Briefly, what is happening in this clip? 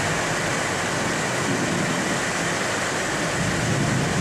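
Heavy rain falling steadily on leafy trees, an even hiss.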